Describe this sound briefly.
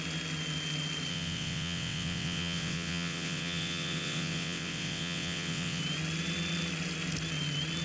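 Quadcopter's four electric motors and propellers whining steadily in flight, heard close from the onboard camera. The pitch wavers up and down a few times as the throttle changes.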